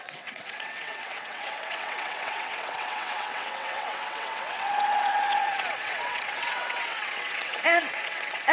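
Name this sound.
audience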